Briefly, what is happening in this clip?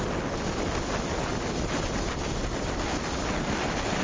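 Strong wind, about 30 mph with gusts, buffeting the camera's microphone: a loud, steady noise.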